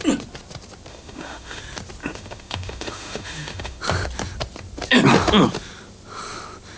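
Footsteps and scuffling of guards hauling in a rope-bound prisoner, heard as scattered clicks and shuffles. A voice cries out briefly about five seconds in.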